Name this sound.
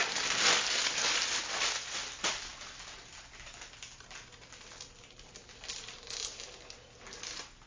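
plastic bag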